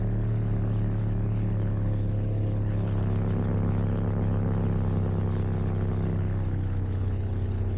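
Car subwoofers (an 18-inch Skar, two Toro 15s and four Toro 12s in a ported box) playing a loud, steady low bass tone from a bass frequency-sweep track, with a buzzy edge to it.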